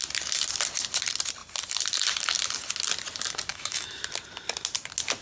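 Clear plastic packaging crinkling as a small packet of planner sticker tabs is handled in the fingers, with irregular crackles that are loudest about one and a half seconds in.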